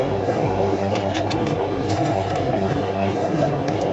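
A steady low hum with several faint, light clicks scattered through it.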